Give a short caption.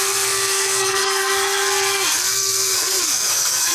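Huina 580 RC excavator's electric motors whining in many short runs as the arm and bucket are worked.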